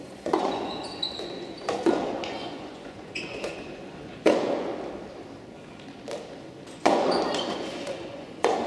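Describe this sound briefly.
Soft tennis rally.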